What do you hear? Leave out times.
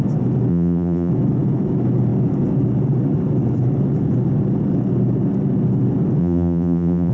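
Fokker 70's rear-mounted Rolls-Royce Tay turbofan in flight, heard from inside the cabin as a loud, steady, unchanging drone: a deep hum with a faint thin whine above it.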